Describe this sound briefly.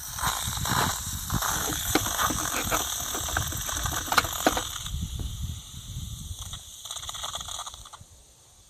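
Tassimo pod machine running its brewing cycle.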